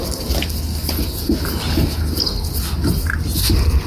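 Puppy making short, soft sounds in scattered bursts while play-biting on its back, the loudest near the end, over a steady low rumble.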